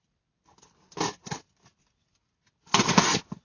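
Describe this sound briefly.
Parcel packaging being unwrapped by hand: a few separate paper and cardboard rustles and scrapes.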